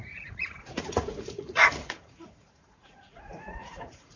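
Chickens clucking and calling quietly, with one louder call a little under two seconds in.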